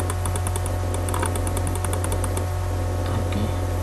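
A computer mouse button clicked rapidly, about a dozen quick clicks in the first two and a half seconds, as the Grow Font button is pressed over and over, over a steady low hum.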